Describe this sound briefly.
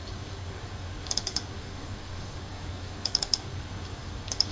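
Computer mouse button clicking.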